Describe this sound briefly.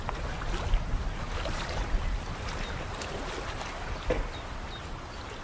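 Small waves lapping and trickling on a shoreline, a steady watery wash.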